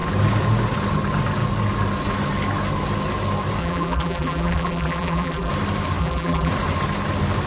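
Coconut-milk curry stew simmering faintly in a frying pan on the stove, over a steady low hum.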